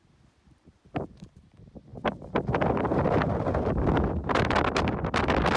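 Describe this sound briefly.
Wind buffeting the microphone in irregular gusts.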